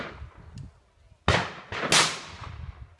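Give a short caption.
A rapid, irregular volley of about a dozen shotgun shots, some close together, each ringing off in a rolling echo.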